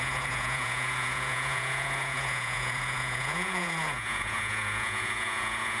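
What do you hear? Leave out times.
Onboard sound of a Formula Renault single-seater's engine at racing speed, over a steady rush of wind.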